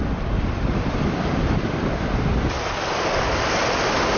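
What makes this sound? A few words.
ocean waves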